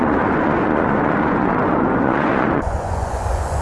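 Steady rushing wind noise, even and without a clear tone, with an abrupt change in its character a little under three seconds in.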